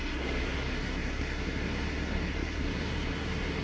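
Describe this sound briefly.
Honda CRF250L's single-cylinder engine running steadily at an even pitch.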